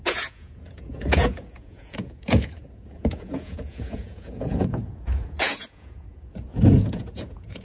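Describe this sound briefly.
Cardboard boxes being made up by hand: a quick run of rubbing, scraping and flapping cardboard sounds.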